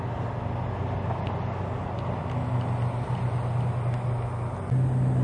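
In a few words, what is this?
engine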